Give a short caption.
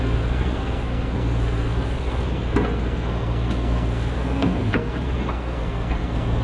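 Diesel engine of a CAT M314F wheeled excavator running steadily while its hydraulic boom and attachment move.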